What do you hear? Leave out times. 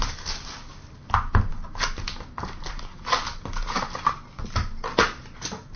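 A trading card box being opened by hand: plastic wrapping crinkling and tearing, and cardboard and cards being handled, in a string of irregular crackles and taps.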